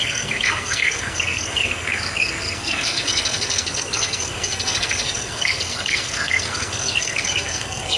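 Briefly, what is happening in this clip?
A steady chorus of insects, with a fast pulsed high trill that comes and goes, overlaid by many short, high bird chirps and twitters.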